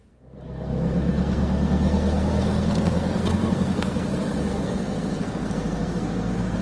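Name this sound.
door, car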